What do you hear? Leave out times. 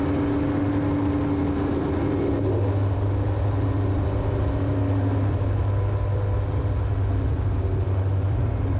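In-flight sound of a single-seat amphibious gyroplane, heard from on board: its Yamaha RX1 four-cylinder four-stroke engine driving the pusher propeller, with the rotor turning overhead, a steady loud drone with a clear pitched note.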